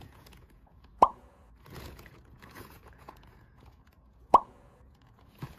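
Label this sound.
paper wrapper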